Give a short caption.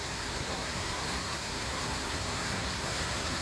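A 3/4 hp variable-speed ECM blower motor spinning a squirrel-cage blower wheel on the bench, with a steady rush of air.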